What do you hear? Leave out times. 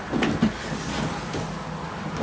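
Irregular knocks, clicks and rustles of a person moving about: handling the camera, stepping back and sitting down in an armchair behind a keyboard.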